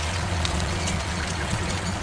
Soundscapes > Urban
Ambience (MONO) recording. At the beginning you can hear light rain. At the recording the rain ceased. You can hear, bird songs, car, train and plains in the far distance at some time.
background, atmo, background-sound, rain, bird, ambience, bavaria, atmospheric, ambiance